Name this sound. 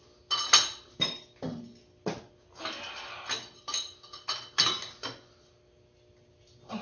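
metal tools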